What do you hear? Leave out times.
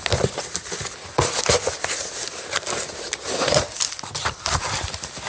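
Leather tobacco pouch being handled and tossed about, its leather giving irregular soft slaps and knocks with rustling between them.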